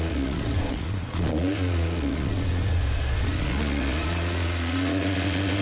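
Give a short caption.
FA5 Honda Civic Si's 2.0-litre K20 four-cylinder, breathing through a Vibrant header with high-flow cat and a Full Race 3-inch exhaust, revved in place.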